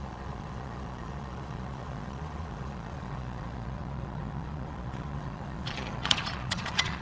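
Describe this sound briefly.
A steady low rumble throughout.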